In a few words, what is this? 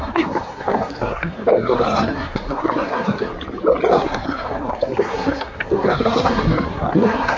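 kayak paddle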